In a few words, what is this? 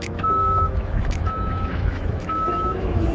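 reversing alarm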